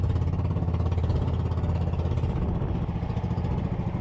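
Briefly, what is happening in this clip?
A fishing boat's engine running steadily under way: a low drone with a fast, even firing pulse.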